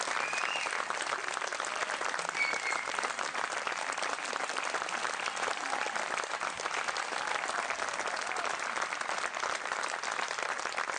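Audience applauding, a dense and steady clapping that holds at one level throughout.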